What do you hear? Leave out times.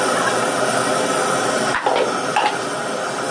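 Gas blowtorch flame burning with a steady rushing noise.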